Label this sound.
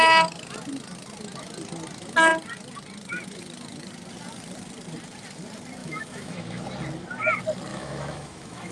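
boat horn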